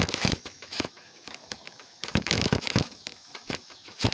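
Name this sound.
camera handling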